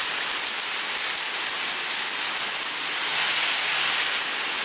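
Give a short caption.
Heavy rain pouring onto pavement.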